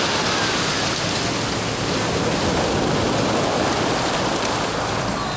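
Small sea waves washing onto a pebble beach and draining back between the stones, a steady rush of surf.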